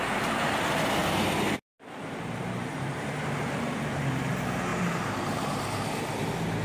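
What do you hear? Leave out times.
Buses driving past on a city street with traffic noise.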